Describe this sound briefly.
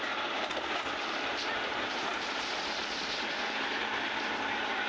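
John Deere 5210 and Mahindra 555 tractors' diesel engines running hard under heavy load as they pull against each other. A loud, steady din that does not let up.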